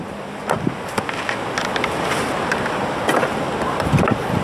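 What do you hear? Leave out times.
Pages of a paperback book being handled and flipped, with short rustles and light taps against the wooden bench over a steady outdoor background hiss.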